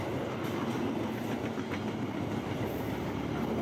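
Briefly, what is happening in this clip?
Long-distance passenger train's coaches rolling past close by, wheels running on the rails.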